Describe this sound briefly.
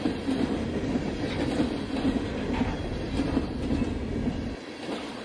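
Freight train of flatcars carrying open-top containers rolling past, with a steady rumble of wheels on rail and clattering over the rail joints.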